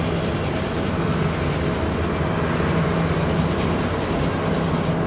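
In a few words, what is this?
background hum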